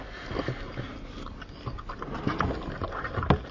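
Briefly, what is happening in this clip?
English springer spaniel eating from a bowl: a dense, irregular run of clicks, smacks and small knocks. A spoon scrapes and clinks in a metal bowl now and then.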